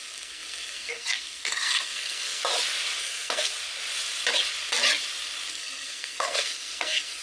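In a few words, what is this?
stir-frying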